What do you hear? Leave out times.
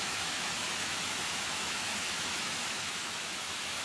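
Water rushing steadily over a series of low limestone cascade steps into pools.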